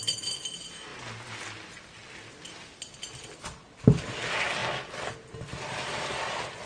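Slime packed with small stones being kneaded and squeezed by hand in a glass bowl: a run of crunchy clicks and crackles, with a dull thump about three and a half seconds in as it is pressed down against the bowl.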